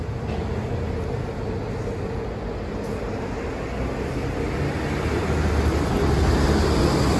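Steady low rumble of vehicles going by, growing louder over the last few seconds.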